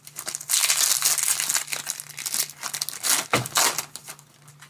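Foil wrapper of a trading-card pack crinkling and tearing as hands open it, in irregular crackly bursts, loudest about a second in and again just before four seconds.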